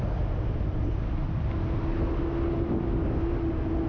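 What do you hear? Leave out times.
Wind rushing over the microphone of a moving bicycle, with motor traffic on the road alongside.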